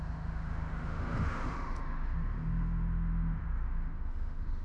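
Car engine and road noise heard inside the cabin while driving: a steady low rumble, with a brief hiss about one and a half seconds in.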